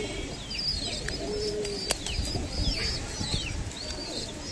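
Domestic pigeons in a loft: low cooing, under a stream of high squeaky peeps a couple of times a second, typical of squabs begging while being fed. A single sharp click comes about two seconds in.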